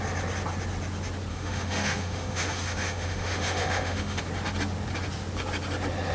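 Fine steel-nibbed Lamy Safari fountain pen writing in cursive on smooth Clairefontaine paper: faint, irregular scratching of the nib across the page.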